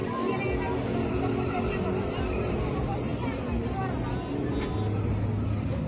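Busy city street ambience: many people's voices chattering over steady traffic noise, with a vehicle engine running close by in the second half.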